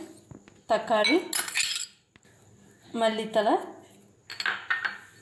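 A spoon and bowl clink against a ceramic plate, sharpest about one and a half seconds in, as chopped shallots are tipped onto raw sardines. Short stretches of a voice speaking Tamil fall in between.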